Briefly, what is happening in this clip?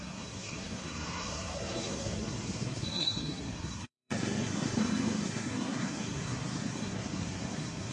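Steady road traffic noise.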